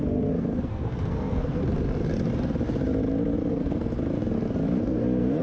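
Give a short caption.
KTM 300 XC-W Six Days' single-cylinder two-stroke engine, heard from on the bike, its revs rising and falling constantly as it is ridden over rough trail, with a few brief knocks.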